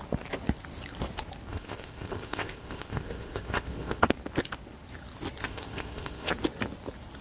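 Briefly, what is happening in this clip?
Close-miked chewing of bread dipped in white beans in tomato sauce, with many irregular sharp mouth clicks and smacks.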